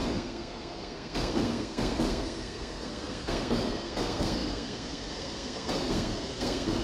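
Irregular knocks and clunks, roughly one a second, over steady station noise beside a stopped JR E231-series commuter train at the platform.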